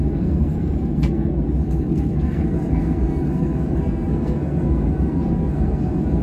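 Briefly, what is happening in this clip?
Steady cabin noise of a Boeing 737-800 taxiing, its CFM56 engines at idle: a low rumble with a faint steady whine over it.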